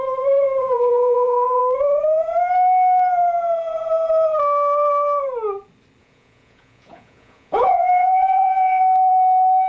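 Husky howling: one long howl of about six seconds that rises in pitch and falls away at its end, then after a pause of about two seconds a second, steadier howl begins.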